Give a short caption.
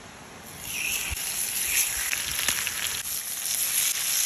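Salmon fillets sizzling on a hot flat stone over campfire embers, with fine crackling.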